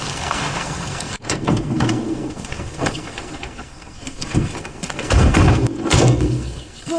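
Doors of an early-1950s Mercury sedan being opened and shut, with scattered clicks and knocks and two loud slams about five and six seconds in. Before that a steady low hum of the car cuts off abruptly about a second in.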